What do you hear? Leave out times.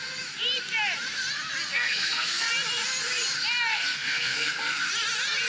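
Several nitro RC buggy engines running at high revs together, their high-pitched whine rising and falling in pitch as the cars accelerate and brake around the track.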